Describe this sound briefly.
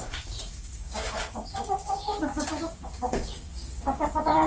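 Bantam hen clucking while sitting in a hay-lined nest box.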